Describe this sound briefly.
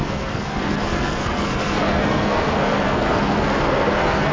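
Wind buffeting the microphone of a motorboat under way, over the steady hum of its engine.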